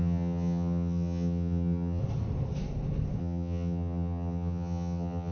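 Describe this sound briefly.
MAN A22 city bus heard from inside the saloon while under way.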